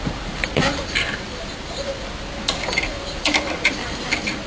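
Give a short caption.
Small clicks and taps of metal parts being handled around the needle and presser-foot area of an Elgin Decora sewing machine.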